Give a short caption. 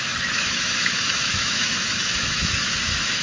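A steady, even hiss that holds without change, with a couple of faint knocks.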